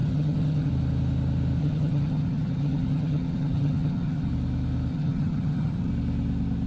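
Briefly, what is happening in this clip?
2008 Range Rover Sport Supercharged's 4.2-litre supercharged V8 idling after a cold start, heard at the stock exhaust tailpipes.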